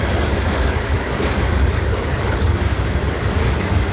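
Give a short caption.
A Union Pacific rock train passing.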